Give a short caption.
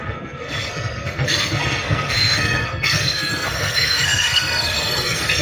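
Goods train wagons rolling past on steel rails.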